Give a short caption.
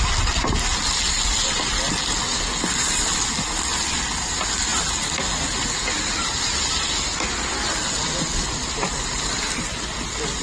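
Peppers, onions and freshly added diced tomatoes sizzling steadily in a saç pan over a small wood-fired camp stove while being stirred with metal tongs.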